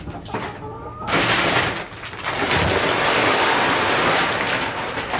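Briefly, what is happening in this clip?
A paper feed bag is handled and rustled.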